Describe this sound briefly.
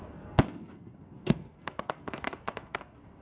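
Aerial firework shells bursting in a display.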